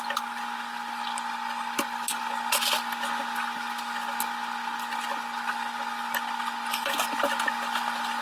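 Hands rummaging in a plastic tub of mealworms and moving them into a small feeding dish on a wooden table: a few scattered light taps and clicks, the sharpest about six and a half seconds in, over a steady faint hum.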